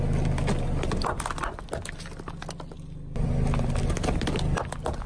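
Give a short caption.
Car tyre rolling slowly over plastic things and crushing them: a scatter of sharp cracks and pops over the car's low, steady engine running, in two runs split by a break.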